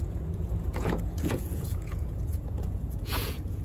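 Rear door of a 2018 Dodge Journey being opened: a sharp latch click about half a second in and a second click about half a second later, then a brief rustle, over a steady low hum.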